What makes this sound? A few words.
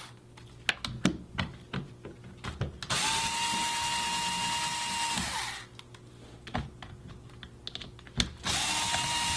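cordless screwdriver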